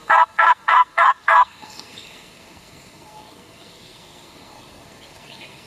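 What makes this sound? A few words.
turkey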